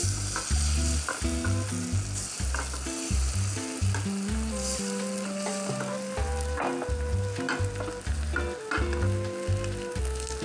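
Egg white, thinned with a little water, sizzling as it is poured into a hot square non-stick tamagoyaki pan around a browned slab of luncheon meat, on residual heat with the flame off. The sizzle starts just after the pour begins and fades away near the end, with a few sharp clicks in the second half.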